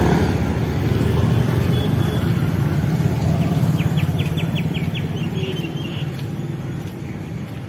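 Steady low engine rumble and road noise of a motorcycle ride through town traffic, easing slightly toward the end. About three and a half seconds in comes a quick run of about eight high ticks or chirps.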